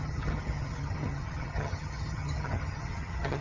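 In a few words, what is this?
backhoe loader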